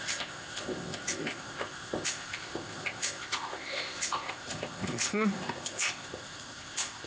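A man quietly chewing a mouthful of burger, with soft wet mouth clicks and lip smacks and a short hummed "mm" about five and a half seconds in. A sharp tick also repeats about once a second.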